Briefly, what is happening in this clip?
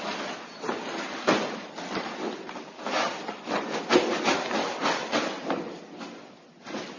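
Irregular rustling and crackling of a plastic sack being shaken out over a heap on plastic sheeting.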